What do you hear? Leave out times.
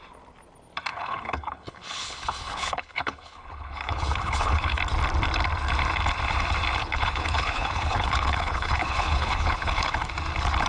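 Kellys Splash mountain bike rolling fast down a dirt forest trail: wind buffeting the body-mounted camera's microphone as a steady deep rumble, with tyre noise on the dirt.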